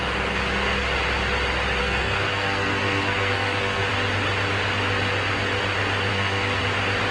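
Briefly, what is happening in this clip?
Steady room noise: an even hiss under a low hum.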